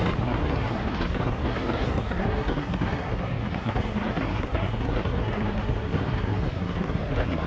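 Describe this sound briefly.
Motorcycle engine running at highway speed under heavy wind noise on the microphone.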